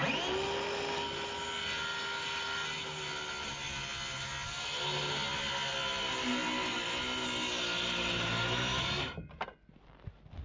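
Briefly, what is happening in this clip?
DeWalt cordless circular saw cutting a two-by board to length.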